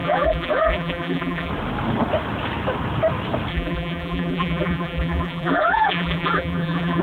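Blue-nose pit bull puppies whining: a couple of short, high cries about half a second in, then a longer, louder one that rises and falls around five and a half seconds in.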